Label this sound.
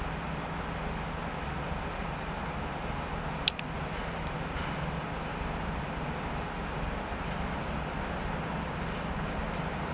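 diesel locomotive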